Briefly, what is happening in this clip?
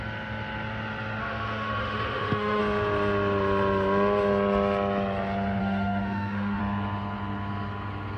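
Motor and propeller of a radio-controlled scale model of the Raiden fighter, flying overhead with its pitch sliding as it manoeuvres.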